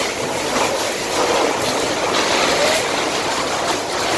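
Fire hose spraying water into a burning building: a steady, loud rushing noise with a few faint knocks.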